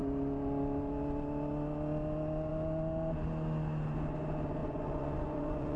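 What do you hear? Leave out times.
Honda CBR600RR inline-four running through a Hotbodies Stinger slip-on exhaust while the bike is ridden.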